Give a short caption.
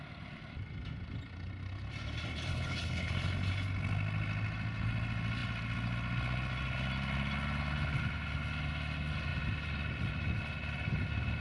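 International 844S tractor's diesel engine running steadily as the tractor works a field.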